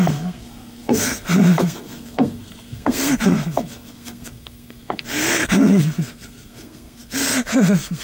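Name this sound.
sighing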